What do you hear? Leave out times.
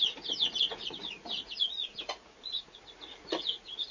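Chicks peeping inside an egg incubator.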